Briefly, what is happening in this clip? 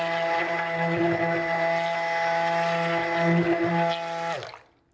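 Waring stick blender running steadily in a small cup of cold-process soap batter, a whirring motor tone.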